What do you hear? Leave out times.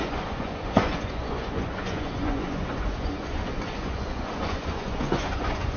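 Passenger carriage of a steam train running along the track: a steady low rumble with a sharp click of the wheels over a rail joint now and then.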